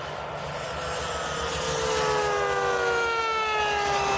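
Two 1:4-scale Pilatus PC-21 radio-controlled models, each with a Kingtech K60 turboprop, flying past together. Their whining engine note swells to its loudest about three seconds in and drops in pitch as they go by.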